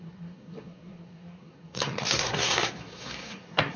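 A deck of oracle cards being shuffled by hand: a dense papery shuffle starts about two seconds in and lasts about a second and a half, followed by a single sharp click near the end.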